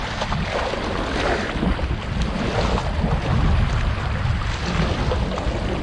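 Wind buffeting the microphone in a steady low rumble, over choppy sea water washing against shallow rocks.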